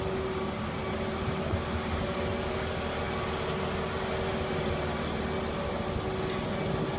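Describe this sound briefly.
A machine running steadily, a constant low drone with a steady hum over it.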